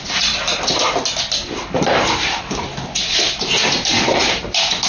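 An excited dog snuffling and scuffling around someone's feet, in irregular short noisy bursts, with no barking.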